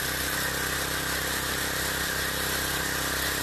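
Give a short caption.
A DuroMax 212cc single-cylinder four-stroke engine running under load on a lawn-tractor go-kart, close by, as the kart drives through tall grass. The note holds mostly steady.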